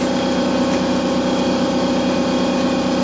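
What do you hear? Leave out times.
Air chisel (pneumatic hammer) running in two bursts.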